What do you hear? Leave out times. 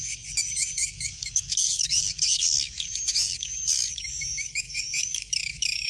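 Many small birds chirping and twittering rapidly and continuously.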